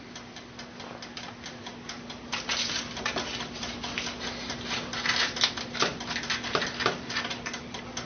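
A plastic spatula scraping and tapping against a foil-lined baking pan, with the foil crinkling, as a run of small clicks and rustles that thickens about two seconds in. A steady low hum runs underneath.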